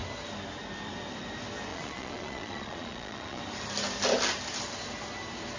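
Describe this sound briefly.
Vacuum cleaner running steadily over carpet with a high motor whine.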